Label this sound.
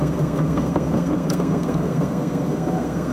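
excavator engine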